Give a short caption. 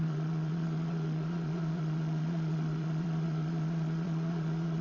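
Bosch 700 W centrifugal juicer running with a steady motor hum.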